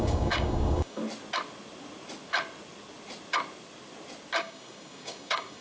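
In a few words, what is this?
clock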